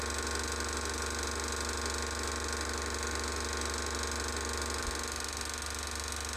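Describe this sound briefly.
A 16mm cine projector running steadily with a low whirring hum.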